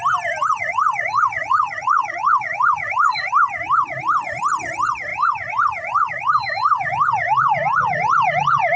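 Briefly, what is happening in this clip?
Emergency-vehicle siren: a few slow rising and falling whoops.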